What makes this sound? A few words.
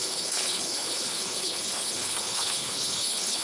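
insects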